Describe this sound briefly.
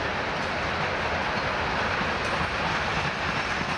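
Freight train of tank cars and hopper cars rolling past.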